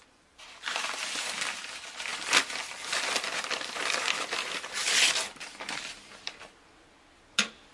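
Brown paper bag crinkling and rustling loudly as a sourdough loaf is pulled out of it, followed by a single sharp knock near the end.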